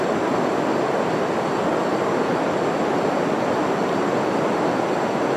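Steady rushing of river water flowing below the bridge, an even noise without pauses.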